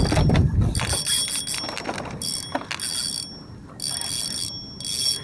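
Spinning fishing reel being cranked in short spurts, about eight turns' worth, its gears giving a ringing whirr as line is wound in. Handling rumble in the first second.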